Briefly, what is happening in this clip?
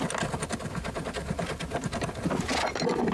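Light metal clicks, clinks and scrapes of hand tool work at a router table as a tongue-and-groove router bit is loosened from its collet with a wrench and lifted out.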